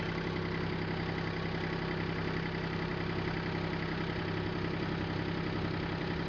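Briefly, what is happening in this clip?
Kubota three-cylinder diesel engine of a tractor idling steadily.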